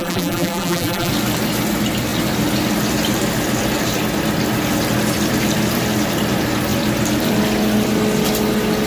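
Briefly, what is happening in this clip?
Chicken wings deep-frying in a pot of hot oil, the oil bubbling and sizzling steadily.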